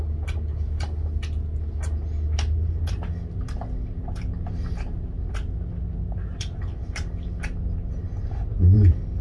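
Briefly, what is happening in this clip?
Eating sounds: wooden chopsticks clicking and scraping against a plastic lunch tray, with mouth sounds of chewing, as irregular light clicks throughout.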